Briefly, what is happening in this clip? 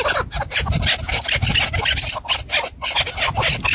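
Chukar partridges calling.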